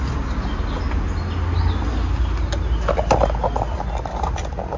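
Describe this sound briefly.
Handling noise.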